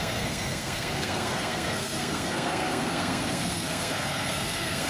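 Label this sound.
jet airliner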